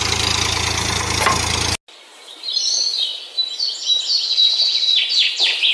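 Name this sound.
tractor engine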